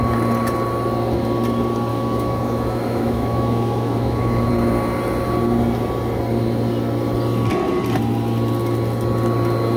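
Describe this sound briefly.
1986 Kirby Heritage II upright vacuum cleaner running steadily as it is pushed back and forth over a rug, with lots of crunch in its sound.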